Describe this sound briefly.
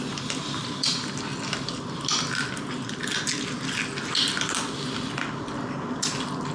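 Eating at the table: chewing, with a few sharp clicks of tableware against a plate scattered through it.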